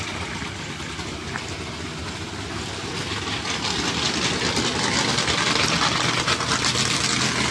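A vehicle engine running steadily with a low, pulsing drone. It gets louder about three seconds in and eases off near the end.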